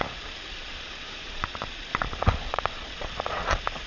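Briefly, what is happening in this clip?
Steady hiss of a rushing mountain stream and small waterfall, with irregular footsteps and knocks on rocky ground over it.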